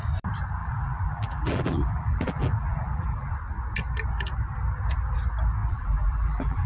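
Camping gas stove burner running steadily under an empty aluminium frying pan, with scattered light clicks and ticks, the sharpest about one and a half and two and a half seconds in. A short hiss cuts off under half a second in.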